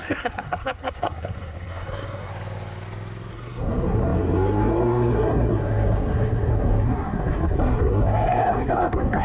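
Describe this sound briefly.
Polaris RZR Turbo S side-by-side's turbocharged twin-cylinder engine revving hard as it is driven around a dirt track. The pitch climbs and falls again and again.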